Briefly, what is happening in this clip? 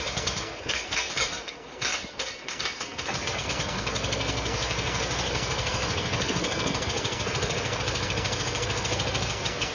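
Fordson Major E27N's four-cylinder side-valve engine starting on its newly fitted distributor and battery-coil ignition.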